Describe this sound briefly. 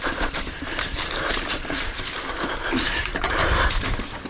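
Mountain bike riding over rough, leaf-covered singletrack: a constant clatter of rapid knocks and rattles as the tyres and bike hit roots and rocks, over a steady low wind rumble on the mounted microphone.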